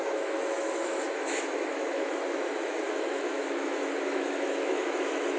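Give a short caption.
WAP-7 electric locomotive running slowly past close by: a steady electric hum with a few held notes over a rushing noise from its blowers and running gear.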